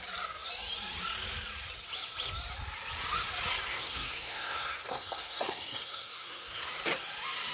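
Traxxas 4-Tec RC cars' electric motors whining up and down with the throttle as the cars race over concrete, with tyre scrub under them. A few sharp knocks come about five and seven seconds in.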